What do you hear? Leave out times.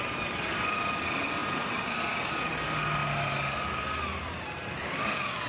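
Electric angle grinder fitted with a wool buffing pad, running at speed with a steady high whine as it buffs a painted car body panel.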